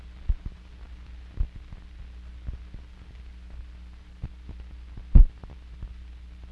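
Run-out of a 16mm film's soundtrack: a steady low hum with about six scattered pops and clicks, the loudest a little before the end.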